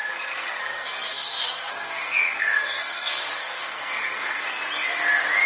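Several birds chirping and singing in short high notes and trills, the loudest about a second in, over a steady background hiss.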